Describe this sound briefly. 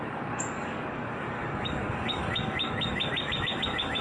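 Northern cardinal singing.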